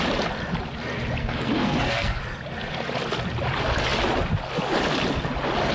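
Footsteps wading through shallow river water, each stride a sloshing splash, about one a second.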